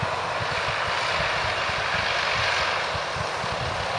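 New Holland TS115 tractor's diesel engine running steadily as it drives across the field, a continuous engine drone with no sudden events.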